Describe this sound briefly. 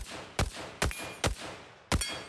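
AR-15 rifle in 5.56 firing rapid semi-automatic shots through an Armaspec Rifter linear muzzle brake with blast shield.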